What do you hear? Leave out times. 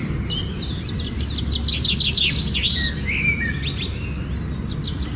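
Several birds chirping and singing, with rapid trills and short whistled notes, faint throughout.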